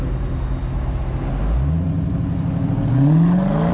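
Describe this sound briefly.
Dodge Charger Scat Pack's 392 HEMI V8 pulling along at a steady low drone.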